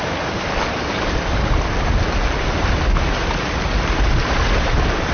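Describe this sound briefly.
Wind on the microphone and waves washing along the shore, over the distant rumble of a landing Boeing 777-300's jet engines.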